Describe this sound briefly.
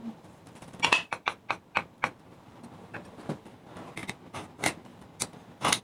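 Kitchen knife chopping lettuce and onion on a plastic cutting board: crisp, sharp cutting strokes in quick runs, with short pauses between them.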